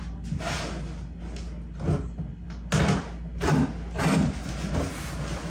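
Cardboard shipping box being opened by hand: its flaps and the paper insert inside scraping and rustling in a few short bursts, the loudest between about two and a half and four seconds in.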